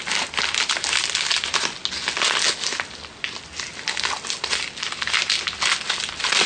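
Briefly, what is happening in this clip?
A parcel's packaging crinkling and rustling as it is opened and unwrapped by hand, in quick, irregular handling noises with no steady rhythm.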